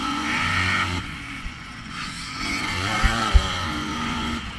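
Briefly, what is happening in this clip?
Dirt bike engine revving up and down again and again under throttle while being ridden off-road.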